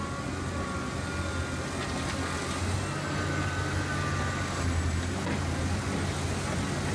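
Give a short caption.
Liebherr R 984 mining excavator's diesel engine running steadily as the excavator works, with a faint hydraulic whine.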